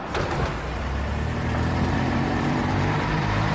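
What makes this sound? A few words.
bus engine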